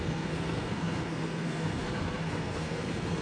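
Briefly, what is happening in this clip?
BCNA covered freight wagons of a long freight train rolling past close by: a steady noise of steel wheels running on the rails.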